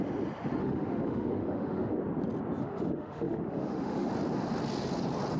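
B-17 Flying Fortress's four Wright Cyclone nine-cylinder radial engines running at climb power just after take-off, a steady low rumble.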